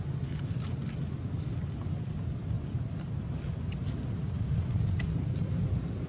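Steady low rumble of wind buffeting the microphone outdoors, with a few faint short high ticks about half a second in and again around three and a half and four and a half seconds in.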